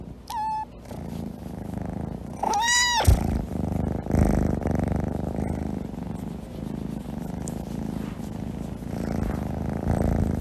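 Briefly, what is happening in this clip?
Domestic cat purring steadily up close, with short meows that come in pairs: a faint brief one.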